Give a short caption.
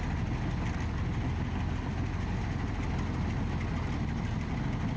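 Balkar B-525 combine harvester running steadily while cutting and threshing finger millet: its engine and threshing machinery give a loud, constant drone under working load.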